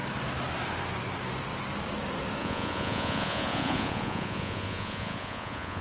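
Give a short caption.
Road traffic at a busy roundabout: cars and pickups driving round and past close by, their engines rising and falling in pitch as they slow and pull away, with tyre noise. About five vehicles pass loudly, swelling and fading over the ongoing traffic.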